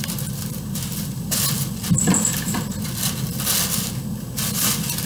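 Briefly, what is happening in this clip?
Tissue paper rustling and crinkling in several short bursts as it is handled and unfolded.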